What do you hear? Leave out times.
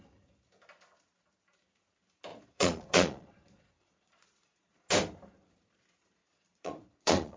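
Hammer blows driving ring-nail heads flush into a wooden hull plank.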